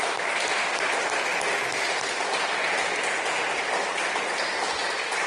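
Audience applauding: dense clapping that begins to thin out near the end.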